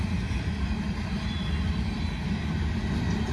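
Covered hopper cars of a freight train rolling past at close range: a steady, loud, low noise of steel wheels running on the rails.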